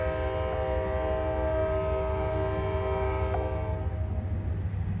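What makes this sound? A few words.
train horn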